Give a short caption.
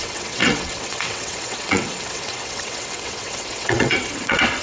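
Chicken jalfrezi curry gravy sizzling gently in a wok over the heat. Sharp pops and clicks break through the sizzle.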